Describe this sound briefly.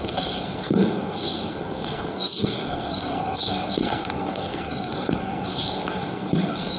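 Hard platform high heels knocking and scraping on gritty concrete and loose gravel, as irregular sharp clicks from steps and shifting feet. Behind them, a small bird gives a short high chirp over and over at a steady pace.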